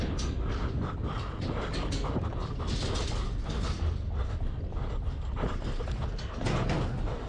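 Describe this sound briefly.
Footsteps striking and scraping on the steel grating walkways of freight railcars, many quick footfalls with a few heavier landings, over a steady rumble of wind buffeting the microphone.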